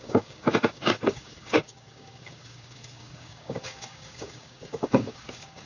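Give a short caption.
Wooden rolling pin and hands working cracker dough on a floured pastry mat.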